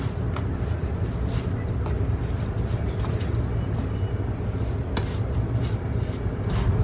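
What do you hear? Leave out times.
A hand tossing and rubbing pieces of pork in dry cornstarch in a stainless steel bowl.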